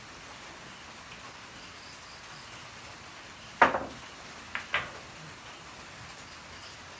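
A pool cue tip striking the cue ball with a sharp click about three and a half seconds in, followed about a second later by two lighter clicks of billiard balls knocking together.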